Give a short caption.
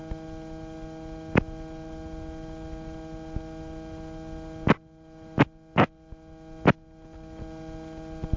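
Steady electrical-sounding hum with evenly spaced overtones, heard through the helicopter's headset intercom audio rather than as open cockpit noise.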